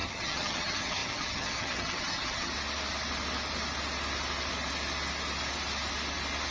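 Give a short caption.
Large band sawmill running steadily, its wide blade sawing lengthwise through a trembesi (rain tree) log.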